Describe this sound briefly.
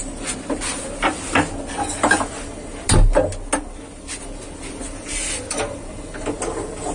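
Scattered light clicks and knocks of kitchen things being handled on a stovetop counter.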